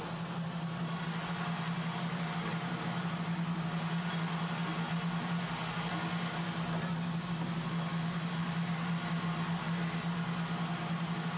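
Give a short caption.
Sawmill log-handling machinery running: a steady low hum with a few scattered knocks and clanks.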